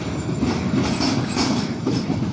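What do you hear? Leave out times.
Passenger coaches of a departing train rolling past on the track, a heavy rumble with wheels clicking over rail joints and points. The sound fades steadily as the train draws away into the distance.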